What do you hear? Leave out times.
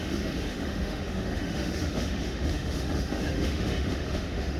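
Freight train cars rolling past close by, wheels clattering over the rails. The last car goes by about a quarter of a minute in and the rumble fades as the train pulls away, leaving the steady ringing of the grade-crossing bell.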